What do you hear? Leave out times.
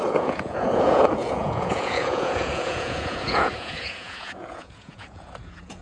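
WCMX wheelchair's hard wheels and small casters rolling over skatepark concrete.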